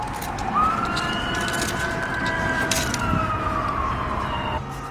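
A siren wailing: the pitch is low at first, rises quickly about a second in, holds high, then falls slowly and cuts off near the end.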